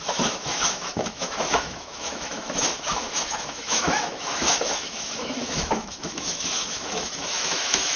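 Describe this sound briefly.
Cardboard and styrofoam packaging being handled: scraping and rubbing as a long foam case slides out of its cardboard outer box, with several longer scrapes and scattered knocks and rustles.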